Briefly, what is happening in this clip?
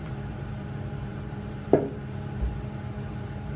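A heavy wooden rolling pin knocking and tapping on a wooden worktop as bread dough is rolled out.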